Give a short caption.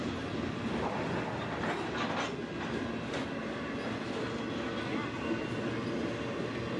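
Freight train of covered hoppers, tank cars and boxcars rolling past at close range: a steady, loud rumble and clatter of the cars' wheels on the rails.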